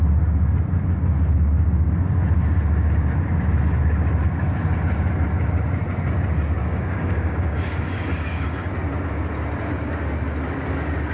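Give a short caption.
Freight train passing close by, hauled by several diesel locomotives.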